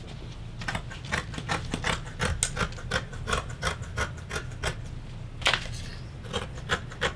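Fabric scissors cutting through fabric: a quick run of blade snips, about four a second, then a few slower, scattered snips near the end.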